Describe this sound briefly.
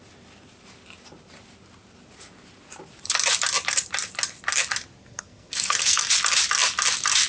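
Vinyl bike-frame decals being peeled from their backing paper and pressed down by hand.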